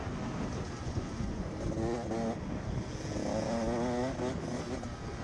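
Motocross bike engine heard from on board, its pitch rising and falling as it is revved between gear changes, over a heavy low rumble of wind on the camera microphone.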